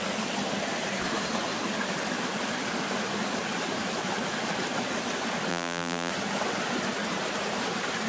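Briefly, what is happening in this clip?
Stream water rushing steadily.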